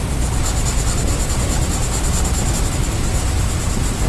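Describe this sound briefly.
Pencil scratching on drawing paper in rapid back-and-forth shading strokes, with a few soft knocks of the hand against the paper.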